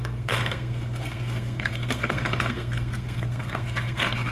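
Clicks, taps and crackling of a hair-care product's packaging being handled by hand, sharpest about half a second in and again near the end, over a steady low hum.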